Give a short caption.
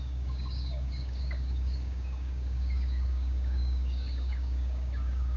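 Outdoor ambience: wind buffeting the microphone in a low, gusting rumble.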